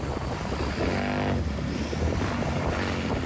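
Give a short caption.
Off-road vehicle engines working under load as they drive through a shallow muddy river, with water splashing around the wheels and wind on the microphone.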